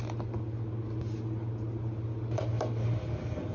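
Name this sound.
ice cubes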